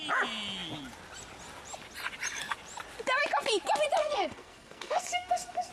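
Dogs barking and yelping in short, high calls that fall in pitch, with people's voices mixed in. The sound starts suddenly, and the barking is loudest around the middle.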